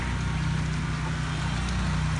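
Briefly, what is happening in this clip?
Steady low motor hum.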